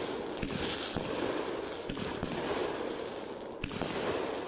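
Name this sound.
firework cake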